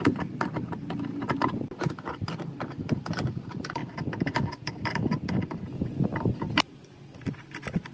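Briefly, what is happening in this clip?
Quick, irregular metallic clicking and tapping as a steel adjustable wrench works a bolt through a wooden bracket.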